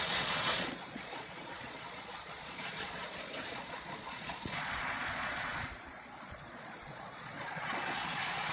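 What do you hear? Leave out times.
Water rushing and splashing steadily as it pours from the flume's overflow spout into the tail race beside the waterwheel. The water gate is closed, so all the flow is bypassing the wheel.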